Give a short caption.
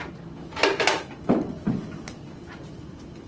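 Scattered knocks and clatter of things being handled and set down on a lectern.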